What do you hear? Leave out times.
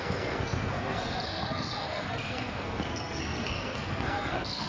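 Basketball game sounds on a hardwood gym floor.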